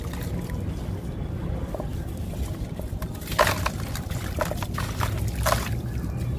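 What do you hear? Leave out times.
Dry, gritty, crunchy slabs crumbling and crunching between the hands, with an irregular run of crackles and a few sharper snaps. The crushed grit pours and trickles into a tub of water, splashing and sloshing.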